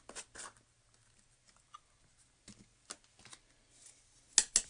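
A plastic powder paint jar being handled and its screw-on lid opened and set down on a wooden bench: scattered small clicks, scrapes and rustles, with two sharp taps near the end.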